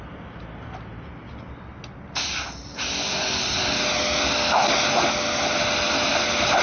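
Kärcher pressure washer's water jet blasting a rag laid on paving stones, to wash it. A short burst of hiss comes about two and a half seconds in, then from about three seconds a loud, steady hiss with a steady tone under it.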